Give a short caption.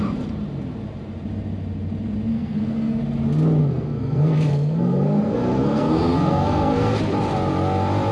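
All-aluminum 427 ZL-1 V8 running, heard from inside the car's cabin.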